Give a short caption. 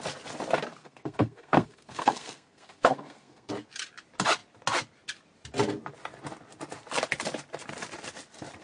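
Crinkling and tearing of plastic and foil wrapping as a box of trading cards and its packs are opened by hand: a run of irregular sharp crackles and rustles.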